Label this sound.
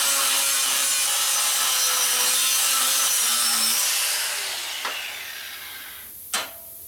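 angle grinder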